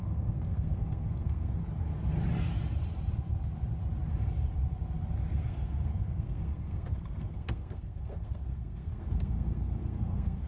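Car engine and road noise heard from inside a moving car: a steady low rumble, with a few light knocks about seven and a half seconds in.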